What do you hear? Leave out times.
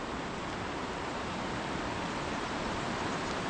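Steady rush of a swollen, muddy river running through a rocky gorge.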